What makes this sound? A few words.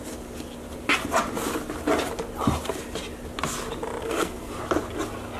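tissue paper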